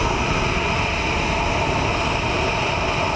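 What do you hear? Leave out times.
F/A-18 jet engines running on an aircraft carrier flight deck: a loud, continuous rumble with high turbine whines that glide up and down in pitch.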